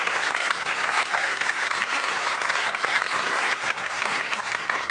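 Audience applauding, a dense steady clapping that dies away right at the end.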